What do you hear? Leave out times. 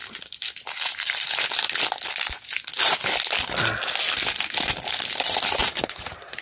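A Magic.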